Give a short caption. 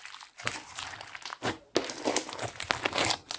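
Hands kneading, pressing and stretching a large mass of glitter slime studded with small beads.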